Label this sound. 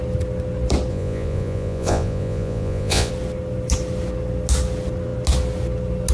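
slime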